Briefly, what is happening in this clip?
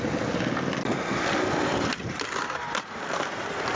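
Skateboard wheels rolling on concrete, with many sharp clacks as the board pops, hits ledges and lands.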